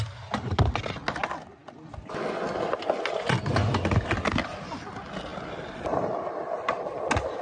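Skateboard wheels rolling over concrete and asphalt, with a series of sharp clacks from the board popping and landing.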